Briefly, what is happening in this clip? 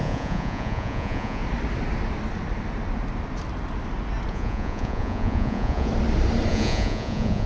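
City street traffic.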